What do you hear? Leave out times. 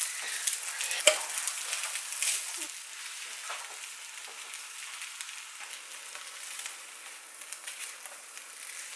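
Kimbap fillings sizzling in a frying pan and being stirred, with utensil scrapes and clicks against the pan.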